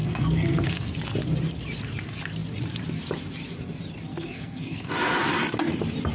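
Wet mud plaster being smeared and patted by hand onto the outside of an iron bucket: faint squelching with scattered small clicks, and a brief rushing scrape about five and a half seconds in.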